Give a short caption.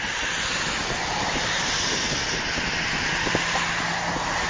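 Electric passenger train passing beneath and running away down the line.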